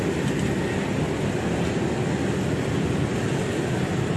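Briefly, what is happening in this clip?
Level-crossing warning bell ringing in a steady on-off pattern.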